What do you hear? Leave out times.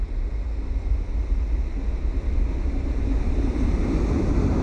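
EP1P electric locomotive hauling a passenger train past at speed, the coaches' wheels rushing and rattling on the rails with steady high ringing tones over the noise.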